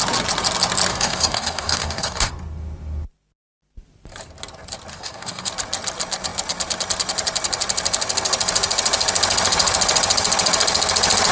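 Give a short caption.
Super 8 film projector running with a fast, even mechanical clatter.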